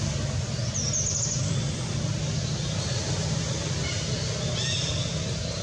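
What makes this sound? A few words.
ambient rumble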